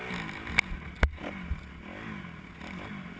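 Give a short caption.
Kawasaki KX250 motocross bike engine revving up and down several times as it rides a dirt track, heard from a helmet-mounted camera.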